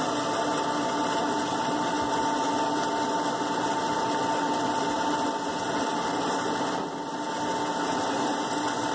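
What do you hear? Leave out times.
Steady machine hum with several held tones from a running solar pump installation.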